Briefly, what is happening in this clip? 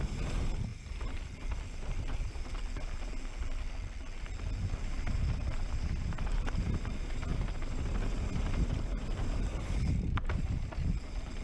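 Wind buffeting an action camera's microphone on a mountain bike riding fast downhill, a steady low rumble. Mixed in is the noise of knobby tyres over loose gravel and dirt.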